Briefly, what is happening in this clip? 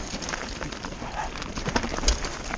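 Mountain bike riding fast down a rocky dirt trail: tyres crunching over loose stones and the bike rattling and clattering over bumps.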